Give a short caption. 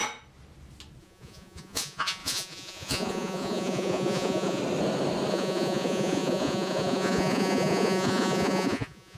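A few sharp metal clicks and clinks.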